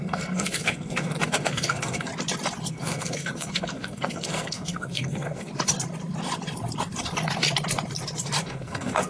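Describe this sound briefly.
Close-miked mouth sounds of eating rice and fried fish.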